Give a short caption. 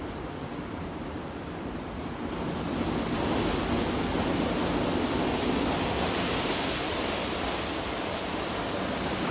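Gantry car wash in operation: rotating brushes sweeping and water jets spraying, a steady rush of water.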